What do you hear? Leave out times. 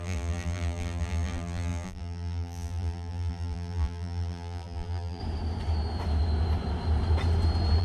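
A train led by EMD GP20 diesel locomotives passing, with a steady, heavy low engine rumble and wheels running on the rails.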